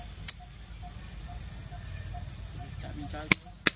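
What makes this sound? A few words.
insects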